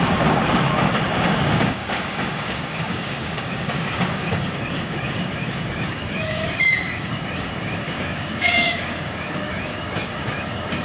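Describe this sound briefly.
A 2TE10UK two-section diesel locomotive approaches and passes close by.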